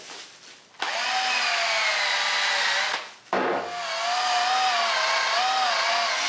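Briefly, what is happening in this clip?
Cordless drill spinning a cloth buffing mop against the Harley Sportster's polished aluminium engine casing. The motor whine wavers in pitch. Brief trigger blips come first.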